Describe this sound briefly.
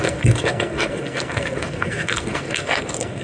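Close-miked chewing of chicken curry and rice eaten by hand: a continuous run of sharp mouth clicks and smacks.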